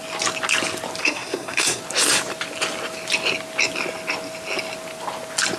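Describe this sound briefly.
Close-miked mukbang eating sounds: mouths chewing and smacking on fish and rice eaten by hand.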